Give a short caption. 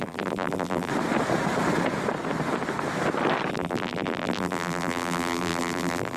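Wind buffeting the microphone on a boat under way, over the rush and splash of choppy water against the hull.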